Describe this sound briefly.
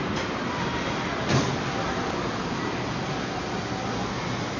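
Car assembly plant ambience heard from a moving electric tour cart.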